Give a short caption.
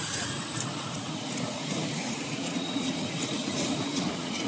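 76 mm tube chain conveyor running: its electric drive motor and the chain dragging through the steel tubes make a steady mechanical hum.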